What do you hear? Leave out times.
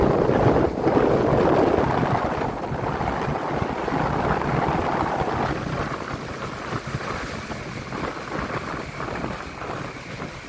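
Wind rushing over the microphone, mixed with the engine and road noise of a Honda CB150X single-cylinder motorcycle under way.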